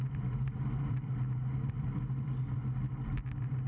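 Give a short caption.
Steady wind rush and road noise on a Garmin VIRB action camera's microphone while riding a road bike. It is loud and unchanging, with a deep rumble.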